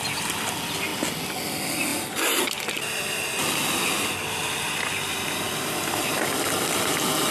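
Indian spectacled cobra hissing: one short, loud hiss about two seconds in, over steady background noise.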